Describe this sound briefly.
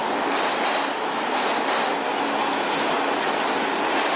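An R46 New York City subway train running past a platform at speed: a loud, steady rumble of steel wheels on rail with repeated clacks over the rail joints.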